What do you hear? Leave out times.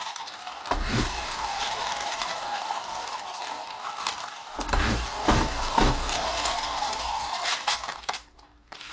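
Small electric motor of a toy off-road truck whirring steadily as it runs, with several knocks and clicks from the toy being handled.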